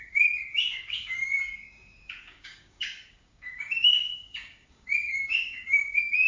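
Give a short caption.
Baby cockatiel singing non-stop: a run of short whistled phrases, each note sliding up and down, with brief pauses between phrases.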